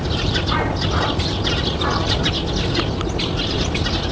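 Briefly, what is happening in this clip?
Many small birds chirping and twittering in the trees overhead, a steady chorus of short high chirps.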